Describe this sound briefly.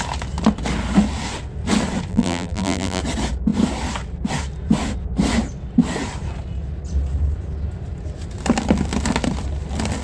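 Dry sand-and-cement chunks being crushed and stirred by hand in a bowl: irregular gritty crunching and scraping with many sharp cracks, over a steady low rumble.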